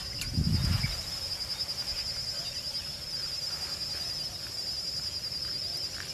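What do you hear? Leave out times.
Steady high-pitched drone of insects, an even pulsing buzz.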